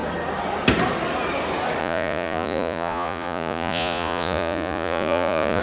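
Gym crowd chattering while a basketball is dribbled on a hardwood court, with one sharp bang about half a second in, echoing in the large hall.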